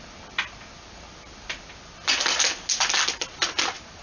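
Crinkly plastic bag of dog treats being handled and reached into: quiet at first, then a burst of crackling and rustling a little over halfway through.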